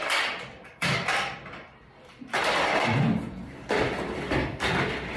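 Sharp plastic clicks and clatter as Nerf toy blasters are handled, about half a dozen irregular knocks, the loudest near the start and about a second in.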